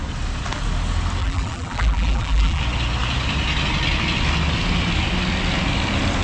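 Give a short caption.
A car comes up from behind and passes close by on a gravel road.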